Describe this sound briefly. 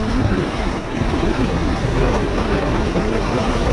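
Wind rushing over the microphone of a keychain camera riding on an E-flite Apprentice electric RC plane in flight.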